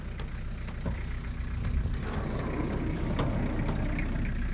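Minivan engine idling in a steady low rumble that grows a little louder about one and a half seconds in. A few clicks and a knock come from the van's sliding door being handled.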